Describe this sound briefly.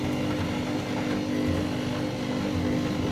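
Old Bosch stand mixer running steadily, its electric motor humming as the dough hook kneads flour and water into a stiff rye bread dough.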